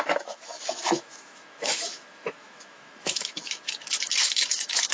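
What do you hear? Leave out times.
A trading-card box and its shiny pack wrapper being handled and torn open.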